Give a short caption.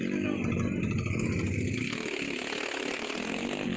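Honda single-cylinder four-stroke street motorcycle on a loud racing exhaust, revved hard in rising and falling surges.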